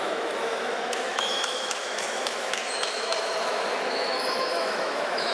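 Table tennis ball clicking off paddles and table in a quick rally, about eight sharp ticks in two and a half seconds, over a steady crowd murmur.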